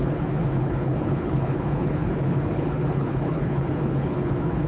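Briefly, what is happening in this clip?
Steady, unchanging low drone of a moving vehicle, with a strong low hum running under it.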